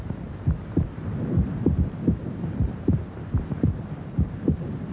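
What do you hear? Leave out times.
A heartbeat thudding in a steady, regular rhythm over a low, even hum.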